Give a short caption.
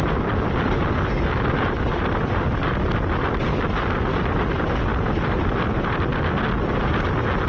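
Steady wind and running noise of an express train moving at speed, with wind buffeting the microphone.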